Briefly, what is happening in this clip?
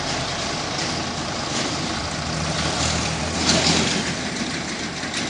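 Sonalika DI 750 tractor's diesel engine running steadily under load as its hydraulics tip a trolley full of mud, the engine note shifting a few times.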